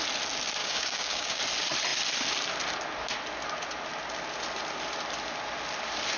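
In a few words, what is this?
plastic bag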